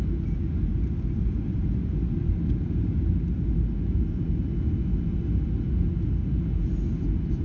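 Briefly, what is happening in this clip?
Steady low rumble of an airliner's engines and airflow heard inside the passenger cabin during descent, even in level throughout.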